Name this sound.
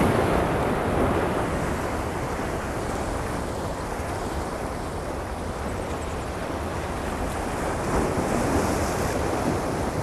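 ocean waves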